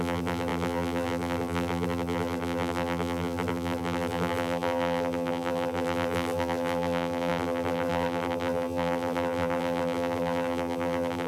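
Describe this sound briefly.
GM TDH-5303 transit bus's Detroit Diesel two-stroke diesel engine running at an even engine speed with a steady pitch.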